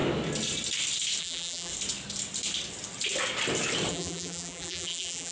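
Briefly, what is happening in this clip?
Water poured from plastic mugs over long hair during a rinse, splashing and streaming off the hair onto a concrete floor, in repeated pours that come and go.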